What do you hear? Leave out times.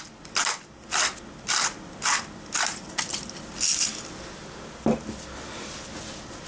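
Clear acrylic hand pepper mill grinding peppercorns.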